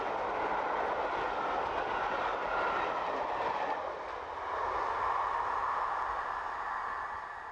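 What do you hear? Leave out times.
An LMS Black 5 two-cylinder 4-6-0 steam locomotive, No. 45212, passes at speed with its train.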